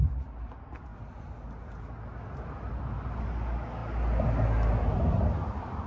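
A couple of sharp knocks right at the start, then a passing vehicle swelling and fading, loudest about four to five seconds in.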